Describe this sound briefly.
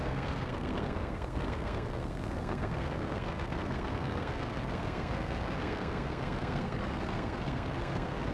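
Multirotor drone's motors and propellers giving a steady, loud buzzing hum, mixed with wind rushing over the onboard camera's microphone.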